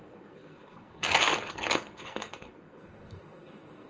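Small plastic letter tiles of a word board game clicking and clattering together as a hand sorts through them and picks one out: a cluster of clicks lasting about a second and a half, starting about a second in.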